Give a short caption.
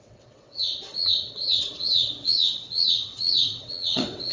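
Puppies whimpering and yipping in high, wavering cries.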